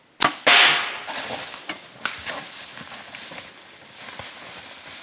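Compound bow shot at a black bear: the sharp crack of the release, then, about a quarter second later, a louder whack of the arrow striking. It is followed by the bear crashing off through brush and dry leaves, with twigs snapping.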